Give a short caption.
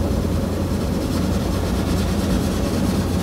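Bass viols da gamba played with a soft, scratchy bow noise instead of clear notes, like pen scratching, over a faint steady low hum.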